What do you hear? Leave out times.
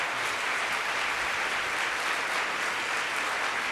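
Audience applauding steadily.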